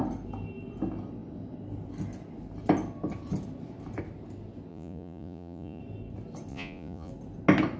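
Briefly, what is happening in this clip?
Irregular light clicks and taps of kitchen utensils and dishes during hand-shaping of karanji pastry, with short high whines now and then.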